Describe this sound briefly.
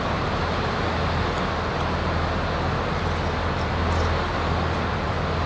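Steady low hum over a constant background hiss.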